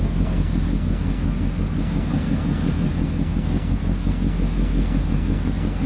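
A boat's engine drones steadily as a low, even rumble with a hum in it. Wind buffets the microphone over it.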